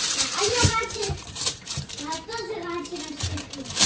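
Soft, indistinct speech in a small room, a child's voice among it, in two short stretches, with light rustles and taps of aluminium foil being handled.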